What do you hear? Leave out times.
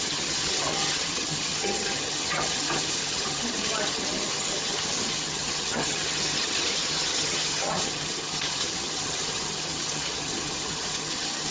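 Diced vegetables sizzling steadily in a metal skillet over a gas burner, stirred with a wooden spatula that now and then knocks and scrapes against the pan.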